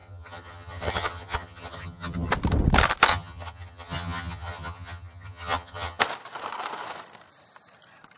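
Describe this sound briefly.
Dry palm leaves crackling and rustling as hands pick apart roasted food laid on them.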